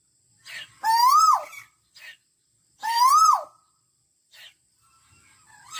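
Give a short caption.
Male Asian koel calling.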